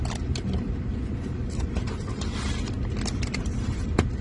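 Unboxing of small accessories: plastic wrapping and packaging rustling, with small items clicking and scraping against cardboard boxes, a brief crinkle about halfway and a sharp click near the end, over a steady low hum.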